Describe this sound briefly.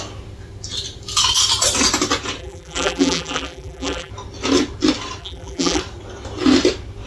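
Hand-cooked potato crisps crunched and chewed at close range, with short crackly bites at an uneven pace.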